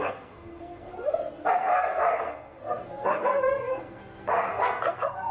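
Dogs barking, yipping and whining in three bursts, their pitch bending up and down.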